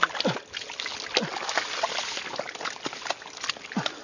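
Wet mud and shallow muddy water splashing, trickling and squelching as gloved hands dig through a canal bed and rubber boots move in the mud. It comes as many short wet smacks and splatters, with a few brief falling squelches.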